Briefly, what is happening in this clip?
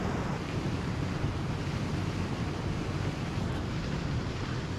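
Steady rushing noise of river current mixed with wind buffeting the microphone, with no distinct events.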